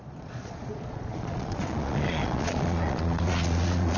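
Outdoor woodland sound fading in from silence and growing louder: footsteps rustling through dry leaves, with a few sharp snaps and a steady low hum underneath.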